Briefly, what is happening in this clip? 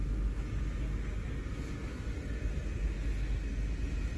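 Cabin sound of a Stadler KISS double-deck electric multiple unit running: a steady low rumble from the wheels and running gear, with a faint steady whine above it.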